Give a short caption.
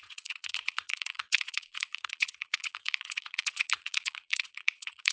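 Fast, continuous typing on a Hibiki 65% mechanical keyboard with lubed Greenjacket linear switches, a polycarbonate plate, an aluminium top case and GMK Soyamilk keycaps, the keystrokes clacking in quick succession.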